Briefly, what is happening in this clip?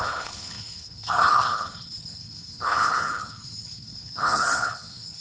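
Great Egret calling.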